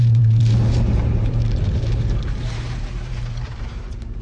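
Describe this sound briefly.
Hurricane-force wind and rain buffeting the car, heard from inside it as a rough rumble with scattered crackles of rain spatter.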